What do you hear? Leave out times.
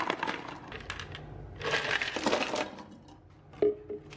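Ice cubes clattering from a refrigerator's ice dispenser and being pushed into a sink drain.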